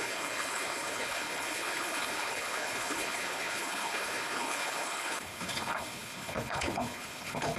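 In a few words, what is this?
machete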